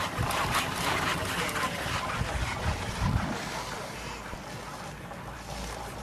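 Nascivera chairlift chair's grip running over the tower's sheave train on the haul rope: a rapid series of clacks and rattles for about three and a half seconds, then dying down to a steadier, quieter running noise.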